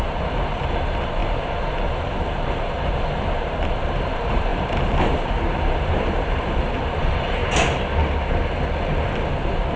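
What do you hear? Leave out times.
Passenger train running at speed, a steady rumble and rattle of the wheels on the rails heard from inside the carriage.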